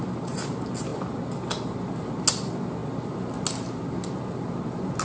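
Cooked crab shell snapped and picked apart by hand: about half a dozen short, crisp snaps scattered a second or so apart.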